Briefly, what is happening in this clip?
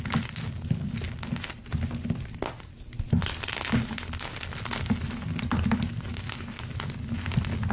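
Bare hands crushing and squeezing fresh blocks of NEXO gym chalk and its loose powder: a run of irregular crunches and sharp cracks as the chalk chunks break and crumble under the fingers, over a low rumble of handling.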